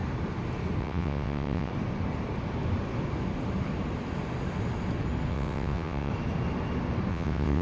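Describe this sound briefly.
Steady city traffic noise: a constant low rumble of vehicles on the surrounding roads.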